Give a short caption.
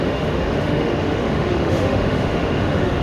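R160B subway car with Alstom propulsion running between stations: a steady rumble of wheels on rail and running noise, with a faint steady high whine over it.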